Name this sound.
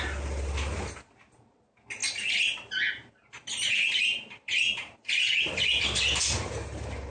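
budgie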